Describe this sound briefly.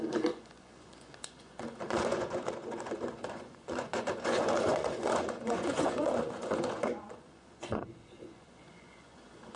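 Handling noise at a table: paper rustling and markers being picked through, in two long stretches, with voices mixed in.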